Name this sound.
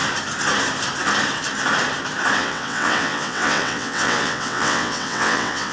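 wire machine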